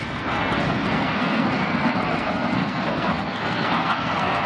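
Jet engines of a formation of four military jets flying past overhead: a steady, loud rush of engine noise.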